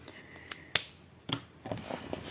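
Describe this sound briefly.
A few sharp clicks from handling a felt-tip marker and a coloring book.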